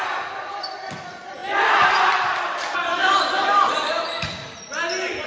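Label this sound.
volleyball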